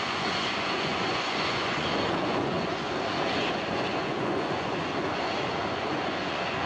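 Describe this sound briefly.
Dash 8-400 (Q400) turboprop's Pratt & Whitney PW150A engines and propellers running loud and steady as the airliner rolls out after landing and slows to taxi.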